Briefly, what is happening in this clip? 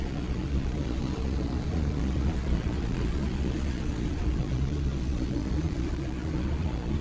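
Freight train of enclosed autorack cars rolling steadily past at close range: the continuous noise of steel wheels on the rails.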